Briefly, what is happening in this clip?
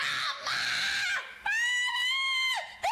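A person screaming.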